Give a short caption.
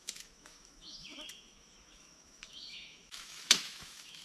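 A hiker's footsteps on dry leaf litter and twigs.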